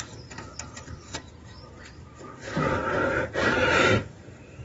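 A few light metallic clicks of a spanner against engine parts in the first second or so, then two heavy breaths, each under a second long, about three seconds in.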